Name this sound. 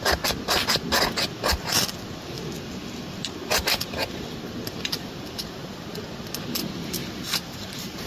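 clicks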